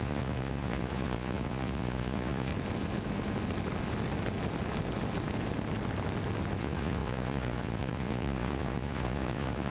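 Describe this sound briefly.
Steady, unbroken hum of a multirotor camera drone's propellers, with wind buffeting the microphone.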